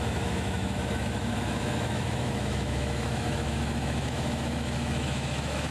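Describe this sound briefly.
Diesel engine of an LIRR DM30AC dual-mode locomotive running with a steady low drone.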